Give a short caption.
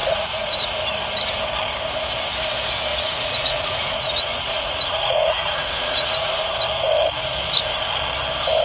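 Small electric gear motors of an RC bulldozer and RC excavator whining as the models work a pile of gravel.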